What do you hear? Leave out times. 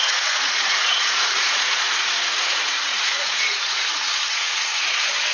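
Lionel 2026 toy steam locomotive running around its track: a steady whirring rattle of its motor, gears and wheels on the rails.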